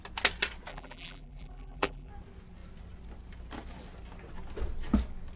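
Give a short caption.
Scattered plastic clicks and knocks from a disassembled Brother DCP-T710W inkjet printer being handled as its scanner unit is lifted, over a steady low hum.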